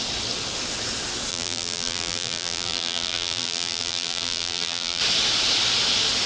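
Ribeye steak and asparagus sizzling in bacon grease and butter in a cast iron skillet: a steady frying hiss that grows a little louder about one and a half seconds in.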